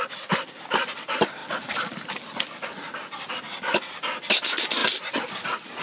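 A dog panting hard in quick, even breaths, with a louder run of about six breaths a little over four seconds in.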